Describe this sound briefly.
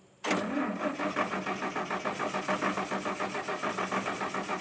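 The gasoline engine of an International R-185 fire truck cranking on its starter.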